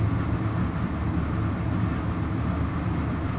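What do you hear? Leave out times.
Steady low rumble of a Metrolink commuter train rolling along the track, heard from inside a passenger car.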